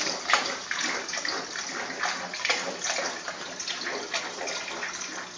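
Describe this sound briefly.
Water circulating through a small aquaponics fish tank, splashing and trickling steadily.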